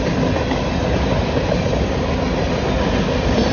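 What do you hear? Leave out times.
Freight train of covered hopper cars rolling steadily past: the continuous noise of steel wheels running on the rails, with clicking over the rail joints.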